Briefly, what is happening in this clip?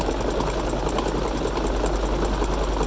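Bernina sewing machine running steadily, zigzag-stitching coiled cotton clothesline rope together into a bowl base.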